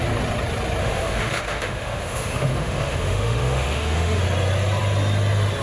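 Diesel engine of a large six-wheeled tanker truck running as it drives slowly past, its low note rising a little about three and a half seconds in and easing back after about six.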